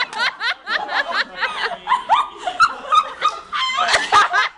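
A group of voices laughing in quick choppy bursts, mixed with short shouts and yelps.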